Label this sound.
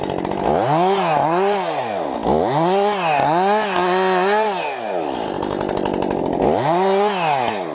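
chainsaw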